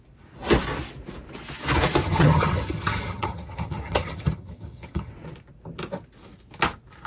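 Blue painter's tape being torn off a cardboard box and the box's cardboard flaps pulled open: irregular bursts of ripping and rustling with scattered knocks, loudest about two seconds in.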